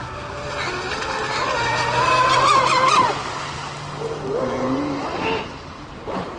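Radio-controlled speedboat's electric motor whining at speed, rising in pitch and loudness to a peak about three seconds in, then cutting back sharply, with lower rising and falling sweeps as the throttle changes through a turn.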